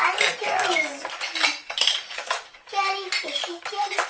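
Hard plastic pieces of a toy fishing game clattering and clicking as they are handled and swapped over, in quick, irregular knocks.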